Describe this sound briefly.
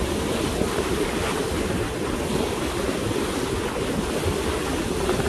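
Wind buffeting the microphone on a boat under way at sea, over a steady rush of water and an even running hum from the boat.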